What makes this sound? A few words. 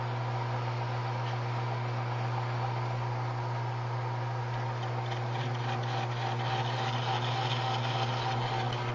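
metal lathe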